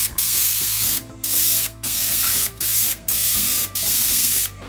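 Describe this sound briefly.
Gravity-feed compressed-air spray gun spraying paint in many short hissing bursts as the trigger is pulled and released, with a few longer passes. A low steady hum runs beneath.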